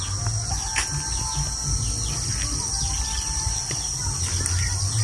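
Steady high-pitched chorus of insects, with many small bird chirps scattered through it and a low rumble underneath.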